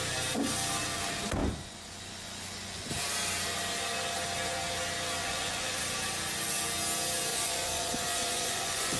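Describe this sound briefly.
A steady mechanical hum with hiss.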